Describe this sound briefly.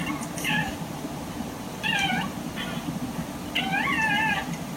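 Newborn puppies squeaking and mewling faintly through a laptop's speaker: a handful of short, wavering high cries.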